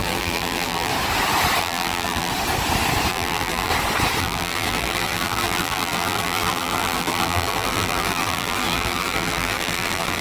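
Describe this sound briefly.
Rough Baltic Sea surf breaking and washing up the sand in a steady rush, with wind buffeting the microphone.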